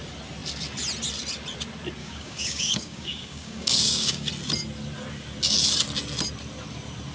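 A hand-held knife slicing into thick tyre rubber in short scratchy strokes, about five cuts a second or two apart.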